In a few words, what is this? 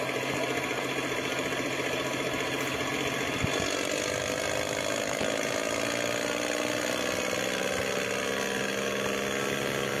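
engine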